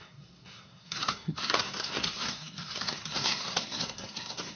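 Aluminium foil crinkling as a hand unwraps a crumpled foil parcel, starting about a second in and going on as a dense crackle.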